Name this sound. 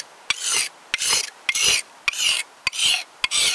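hand tool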